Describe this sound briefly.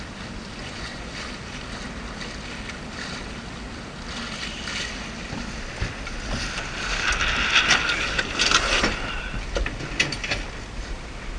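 Lightning sailboat under way: steady wind rumble on the microphone and water noise around the hull, with scattered small clicks.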